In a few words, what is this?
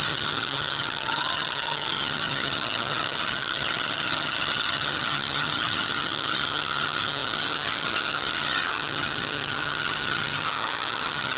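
motorcycle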